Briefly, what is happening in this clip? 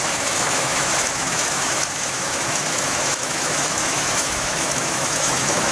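Steady rain falling on a wet paved street, an even hiss of drops that keeps up at the same strength throughout.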